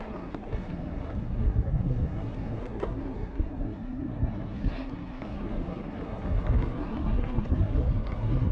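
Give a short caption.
Wind buffeting the microphone of a camera carried by a mountain biker on the move, with a low rumble from the tyres on the trail and a few sharp clicks.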